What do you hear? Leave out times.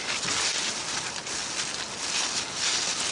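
Wide paintbrush and gloved hands working epoxy-wet fibreglass cloth: irregular scratchy, rustling strokes and dabs.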